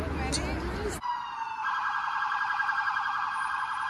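Crowd noise and wind rumble on the microphone, cut off about a second in by a police car siren. The siren holds a steady tone, then breaks into a fast warble.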